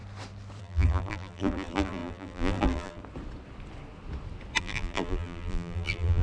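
A bicycle riding over snow, picked up by a GoPro's microphone: a low rumble of wind on the microphone with irregular knocks and rattles. It starts about a second in, after a steady low hum.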